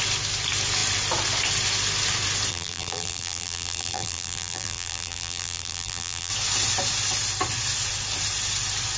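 Chopped onions frying in hot groundnut oil in a stainless steel pan, with a steady sizzle. A wooden spatula stirs them, scraping and knocking against the pan once or twice a second.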